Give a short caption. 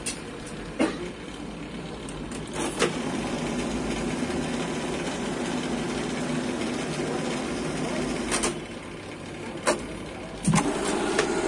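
Steady hum of sewing machinery, broken by several sharp clicks and taps.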